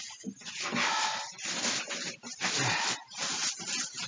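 A man breathing hard and noisily after exercise: heavy breaths, each about half a second long, roughly one a second.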